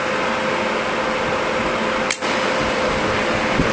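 Steady whir of a switched-on Weiro SUPERTIG315EX inverter TIG welder's cooling fan, with a faint steady hum under it. A single sharp click comes a little over two seconds in.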